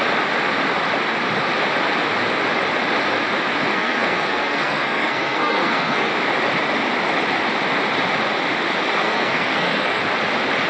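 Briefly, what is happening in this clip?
Shallow, clear river running fast over stones and pebbles, a steady rushing and splashing of water around the rocks. The river is running swift after continuous rain.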